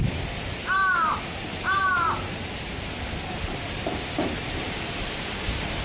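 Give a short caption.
A bird calling.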